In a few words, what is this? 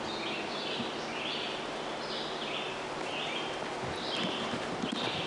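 bird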